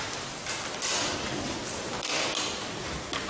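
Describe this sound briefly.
Classroom handling sounds: paper rustling and small knocks and clicks on school desks, in several short separate bursts.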